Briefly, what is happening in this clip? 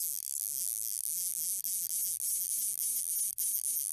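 Steady, high-pitched buzzing hiss that starts suddenly and cuts out briefly a few times.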